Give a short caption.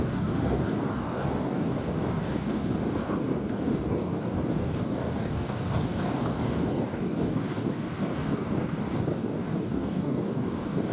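Jet airliner engines running, a steady loud roar.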